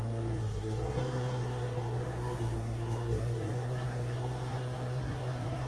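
Polaris RZR side-by-side's engine running under throttle, heard from inside the cab. Its note wavers about half a second in, then holds steady.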